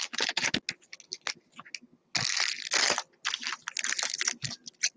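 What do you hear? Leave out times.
Plastic-foil baseball card pack wrappers and box wrapping crinkling and tearing under the hands.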